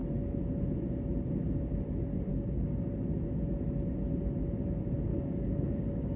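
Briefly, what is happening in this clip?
Airbus A320neo cabin noise during the climb after takeoff: a steady deep rumble of engine and airflow with a constant mid-pitched hum on top. The engines are Pratt & Whitney PW1100G geared turbofans.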